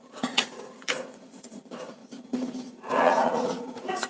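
A few faint clicks and taps, then, about three seconds in, a marker scraping across a whiteboard in short writing strokes.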